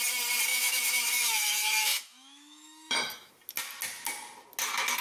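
Cordless drill running with a steady whine on a fastener in thin sheet steel, stopping about two seconds in. It is followed by a string of light, sharp metallic taps and clicks as a thin metal rod is worked against the part.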